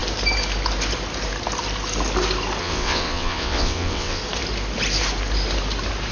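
A large calligraphy brush being worked in a bucket of ink: liquid sloshing and dripping, with scattered small clicks over a steady low hum.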